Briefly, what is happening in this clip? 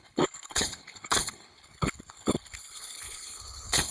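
About twenty suppressed shots from a 9mm AR carbine with a 7.5-inch barrel and an ARMTAC Genesis-9 suppressor, firing 147-grain subsonic rounds. Each shot is a sharp report with a short ring. They come one trigger pull at a time at an uneven pace.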